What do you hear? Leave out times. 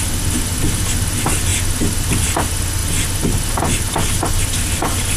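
Dry-erase marker writing on a whiteboard: a string of short, irregular squeaks and scrapes as the letters are stroked out, over a low steady hum.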